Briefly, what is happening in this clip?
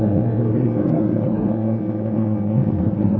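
Tuned Audi RS7 C8's twin-turbo 4.0 V8 pulling along at low speed.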